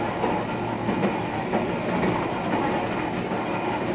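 Toyohashi Railway 3500-series tram running along its street track, heard from inside the passenger cabin: a steady running rumble of wheels on the rails and the car's drive.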